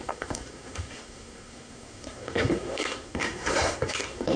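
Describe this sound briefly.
Rotary cutter slicing through cotton fabric along an acrylic ruler on a cutting mat.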